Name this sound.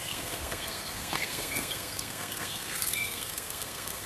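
birds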